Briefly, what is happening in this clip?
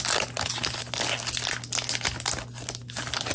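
Foil wrapper of a Pokémon booster pack crinkling and tearing as it is ripped open by hand and the cards are slid out.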